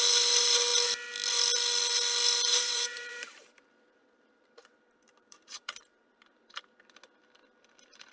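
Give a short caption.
Miniature metal lathe running with a steady motor whine while the tool cuts the spinning crankshaft part for a model four-stroke engine, the cutting noise coming and going.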